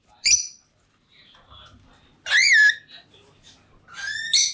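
Pet parrots calling loudly: a short harsh squawk about half a second in, then two longer shrill calls, the last rising and breaking into a harsh screech near the end.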